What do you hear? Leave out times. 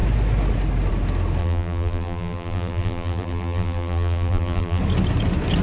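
Off-road jeep driving along a rough grassy trail: a steady low engine and drive rumble.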